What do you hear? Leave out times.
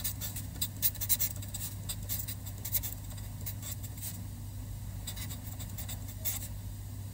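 Black marker pen writing by hand on a sheet of paper: a steady run of short pen strokes and taps on the page, over a steady low hum.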